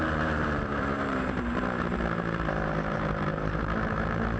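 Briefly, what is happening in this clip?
2010 Aprilia RSV4 Factory's V4 engine at racing revs, heard from a camera on the bike with wind rush. The revs rise, fall through downshifts, hold fairly steady through a long stretch.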